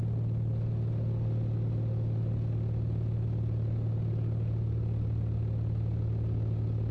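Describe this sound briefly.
Single-engine piston aircraft's engine and propeller running steadily in cruise flight: a loud, even drone with a strong low hum.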